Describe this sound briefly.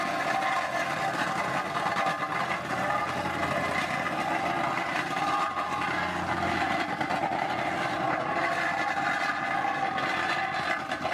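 Vibratory plate compactor running steadily, its small engine and vibrating plate tamping fresh asphalt around a cast-iron manhole cover.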